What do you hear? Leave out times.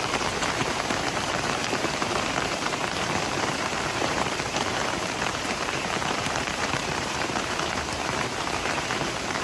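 Heavy rain falling steadily: a dense, even hiss of rain with many small drop ticks.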